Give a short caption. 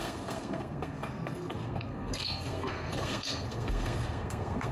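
Scattered sharp knocks and creaks, about four of them, over a steady low rumble, typical of people moving about and handling things in an empty room.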